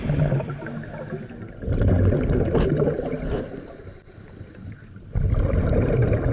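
A diver breathing underwater: exhaled air bubbling out in three rumbling bursts of a second or more each, with quieter stretches between.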